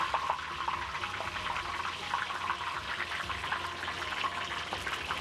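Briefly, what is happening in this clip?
Crucian carp deep-frying in a large wok of hot oil.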